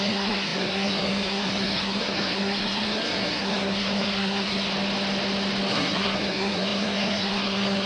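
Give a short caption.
Automatic flour bag-packing machine and its conveyor running: loud, steady machine noise over a constant motor hum.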